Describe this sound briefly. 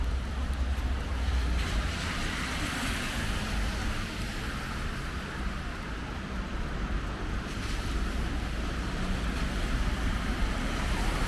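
City street traffic on wet asphalt: a steady hiss of tyres on the wet road over a low rumble.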